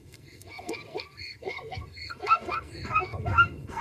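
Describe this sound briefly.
Plains zebras giving their barking call: bouts of rapid, high, yelping notes, each note rising and falling in pitch, in three bursts. A low steady rumble sits under the later calls.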